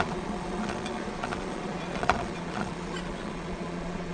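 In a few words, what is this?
truck engine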